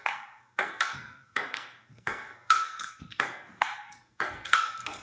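Table tennis rally: the ball clicking back and forth off the paddles and the table, about two hits a second, several with a brief ringing ping.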